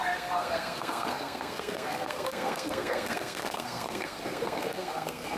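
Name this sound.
voices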